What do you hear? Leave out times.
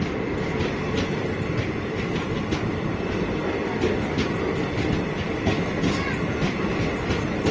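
Passenger train coach running along the track, heard from aboard: a steady rumble from the wheels and running gear, with frequent sharp, irregular clicks and clatter from the wheels on the rails.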